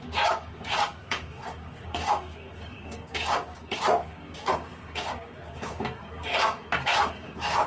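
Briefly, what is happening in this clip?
A metal spoon scraping around a metal kadhai while stirring thick coconut barfi mixture, mixing in the green food colour.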